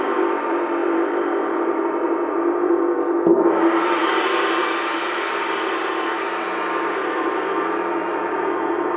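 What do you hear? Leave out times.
A 70 cm (28 in) Centent Feng wind gong rings with a dense wash of overtones.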